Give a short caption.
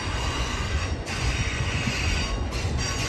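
Freight train of autorack cars rolling slowly past, its wheels squealing in high, steady tones that fade and return over a continuous low rumble.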